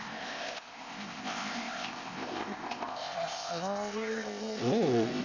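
Rally car engine revving hard on a gravel stage, climbing in pitch as the car comes closer. About four and a half seconds in it passes close while sliding through a corner, with a quick rise and fall in pitch, the loudest moment.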